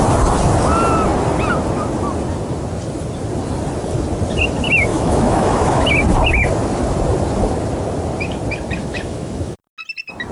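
Wind buffeting the microphone, with scattered short chirps from small birds. Near the end the sound drops out completely for about half a second.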